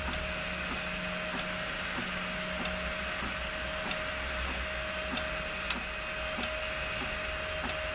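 FDM 3D printer printing PLA: its stepper motors and hot-end carriage run with a steady whine over a low hum, and faint ticks come at irregular intervals. One sharper click comes about five and a half seconds in.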